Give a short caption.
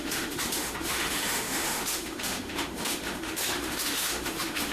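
Rapid, irregular clicking from the control dial of a Chefman air fryer being turned by hand, over a low steady hum.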